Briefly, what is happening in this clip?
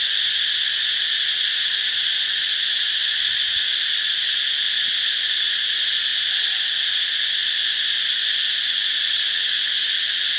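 Insect chorus droning steadily at a high pitch, unbroken and unchanging in level.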